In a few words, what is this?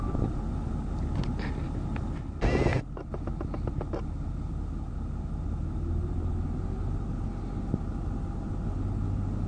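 reversing alarm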